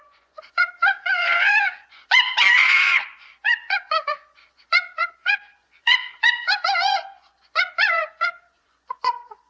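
A chimpanzee calling: quick bursts of three or four short, high-pitched hoots, with two longer drawn-out calls between about a half and three seconds in.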